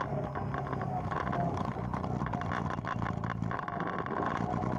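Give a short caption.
ATV engine running under way, with a steady note that wavers in pitch.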